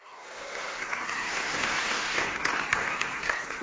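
Audience applauding, fading in from silence just after the start and dying down near the end.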